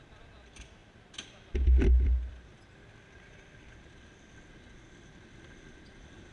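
Electric go-karts running with a faint steady high whine, and a loud muffled thump and rumble about one and a half seconds in, with a few light clicks before it.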